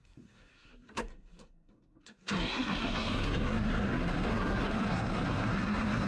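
Case IH Farmall 110C tractor's four-cylinder diesel engine starting up about two seconds in, catching at once and settling into a steady idle. A few light clicks and knocks in the cab come before it.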